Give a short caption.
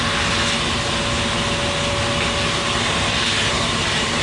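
An electric blower's motor spins up with a rising whine and runs steadily, blasting air through dust-clogged refrigerator condenser coils.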